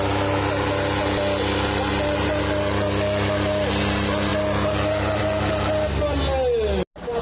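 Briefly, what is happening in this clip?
Tractor diesel engines at full throttle under heavy load in a tug-of-war pull, a steady drone.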